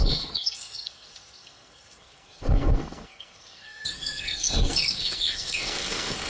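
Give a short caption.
Forest ambience with many small birds chirping and calling in short, rising and falling notes.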